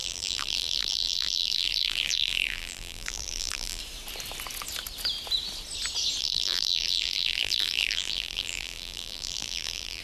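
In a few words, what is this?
bird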